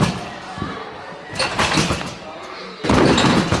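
Thuds and bounces of gymnasts landing on trampolines and gym mats, echoing in a large hall, with a louder burst of thumping about three seconds in.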